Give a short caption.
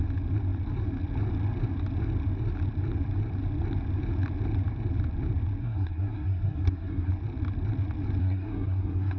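Steady low rumble of wind buffeting and road vibration on the microphone of an action camera riding along on a bicycle, with faint clicks scattered throughout.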